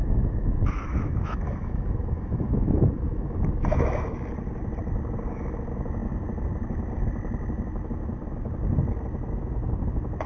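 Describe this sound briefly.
A hooked smallmouth bass splashing and thrashing at the water's surface beside a boat, in several short bursts over a steady low rumble.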